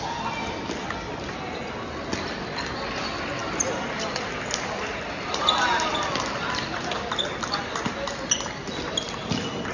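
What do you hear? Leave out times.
Busy table tennis hall: scattered clicks of ping-pong balls striking tables and paddles from many matches, over a steady hubbub of voices.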